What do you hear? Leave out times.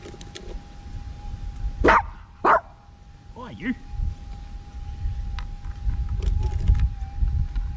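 A small terrier barking, about ten short sharp barks singly and in pairs.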